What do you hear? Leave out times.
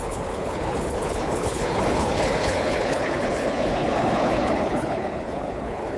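A steam locomotive and its train pass along the platform.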